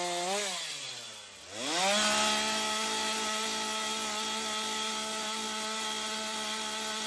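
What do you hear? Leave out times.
Stihl two-stroke chainsaw cutting into a log slab at high revs. Its engine pitch repeatedly sags and climbs back as the chain loads in the wood.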